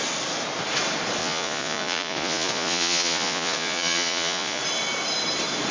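Steady, loud industrial din of forging-shop machinery running, a dense hiss-like roar with faint high whines coming and going; no separate hammer blows stand out.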